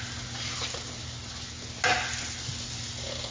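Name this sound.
whisk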